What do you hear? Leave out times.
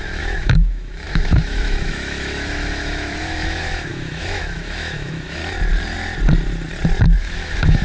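Mini bike's small engine running and revving up and down while riding a bumpy dirt track.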